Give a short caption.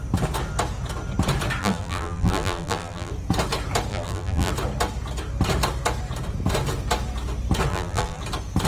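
Construction machinery at a piling site: a steady low engine hum with many irregular sharp clicks and knocks throughout.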